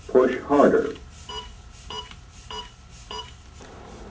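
AED Plus Trainer 2 training defibrillator's CPR metronome beeping four times, evenly at about 100 beats a minute, to pace chest compressions. A short, quiet voice prompt comes just before the beeps.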